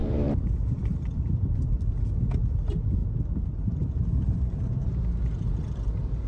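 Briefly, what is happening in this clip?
Car driving on a wet road, heard from inside the cabin: a steady low rumble of engine and tyres.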